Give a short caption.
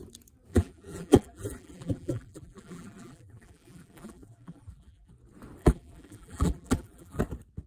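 Cardboard shipping box being opened by hand.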